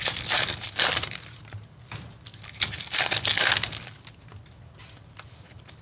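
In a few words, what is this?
foil wrapper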